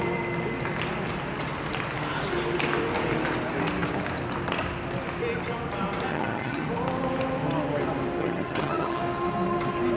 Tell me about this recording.
Olympus LS11/ Soundman OKMII binaural mics